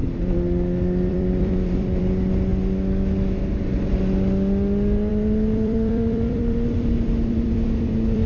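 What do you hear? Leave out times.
Honda CBR600RR's inline-four engine with a Leo Vince exhaust, heard onboard while riding.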